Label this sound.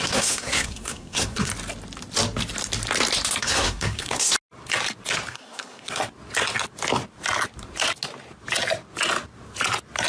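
slime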